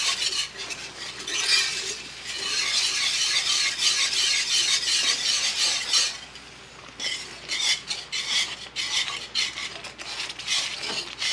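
Wire whisk stirring and scraping through milk gravy in a skillet, a continuous rasping swish as the milk is whisked into the roux. It eases off about six seconds in, then comes back as quick separate strokes.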